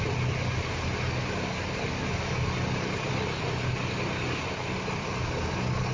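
Steady low hum under an even background noise, with no distinct events.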